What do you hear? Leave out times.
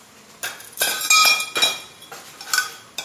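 Metal pool-frame tubes clinking and clattering against one another and the concrete floor as they are set down in rows, in repeated bunches of knocks, each with a short ringing tone.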